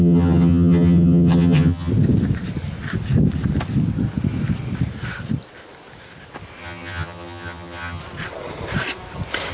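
A knife trimming pie pastry on a plastic cutting board, with faint clicks and scrapes. A short high chirp repeats about every two and a half seconds, and a low rumble in the first half dies away after about five seconds.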